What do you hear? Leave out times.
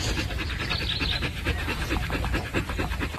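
Dog panting steadily with quick, even breaths.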